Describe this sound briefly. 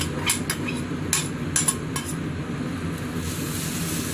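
Frog meat and chives stir-frying in oyster sauce in a pan: a steady sizzle.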